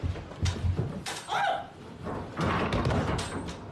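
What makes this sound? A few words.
thuds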